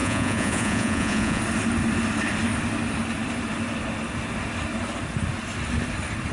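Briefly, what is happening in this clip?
Electric locomotive running past and away on the rails. It has a steady drone over a low rumble, and both fade as it recedes.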